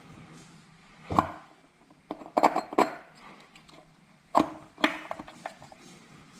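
Metal clicks and clinks of a Suzuki RGV250 two-stroke's clutch basket and transmission gears being turned and shifted by hand to make them mesh: one knock, a quick flurry a second later, then a few more scattered clicks.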